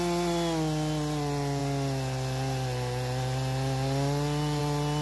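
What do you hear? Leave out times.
Neotec NS892 two-stroke chainsaw, a Stihl MS660 clone on a 36-inch bar, running at full throttle while cutting through a large log. Its engine note dips briefly and recovers several times as the chain loads up in the cut.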